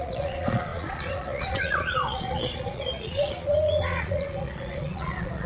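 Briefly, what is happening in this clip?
Several birds chirping and calling, many short, overlapping notes that rise and fall in pitch.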